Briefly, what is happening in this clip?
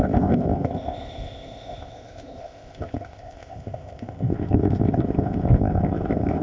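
Scuba diver breathing through a regulator, recorded underwater.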